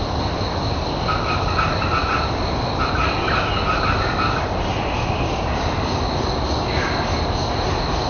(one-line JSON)
{"title": "富陽自然生態公園, Da'an District, Taipei City - In the woods", "date": "2015-07-05 19:07:00", "description": "In the woods, Bird calls, Frog sound\nZoom H2n MS+XY", "latitude": "25.02", "longitude": "121.56", "altitude": "33", "timezone": "Asia/Taipei"}